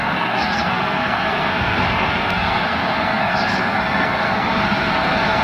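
Jet airliner engines running steadily: a constant rush of noise with a faint whine held at one pitch.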